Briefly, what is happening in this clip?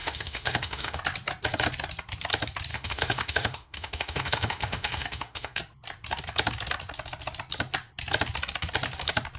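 Rapid typing on a computer keyboard: a dense run of keystrokes with brief pauses between phrases.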